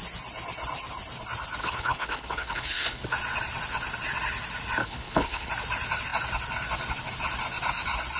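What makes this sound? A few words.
colored pencil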